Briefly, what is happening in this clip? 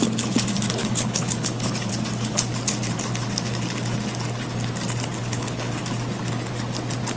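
Guinea pigs chewing lettuce and carrot.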